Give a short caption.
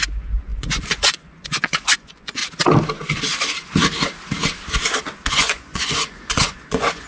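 Wide masking tape being pulled off its roll, torn and smoothed down by hand onto a birch-ply board: a string of short rips, taps and rubbing.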